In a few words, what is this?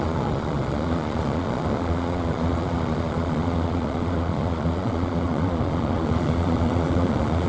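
boat engine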